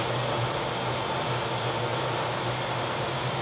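Steady machinery and ventilation noise of a steam frigate's engineering space: an even rushing noise over a constant low hum.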